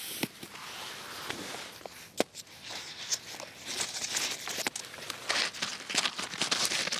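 Folding closed-cell foam sit pad pulled out of a backpack's mesh side pocket, then unfolded and pressed flat on a snowy log: rustling and crinkling with many small clicks, one sharper click about two seconds in.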